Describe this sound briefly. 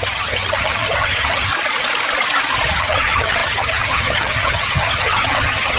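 Stream water running steadily over rocks, with small splashes and dribbles from hands rinsing and rubbing a squid in the water.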